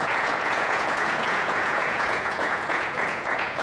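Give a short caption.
Audience applauding.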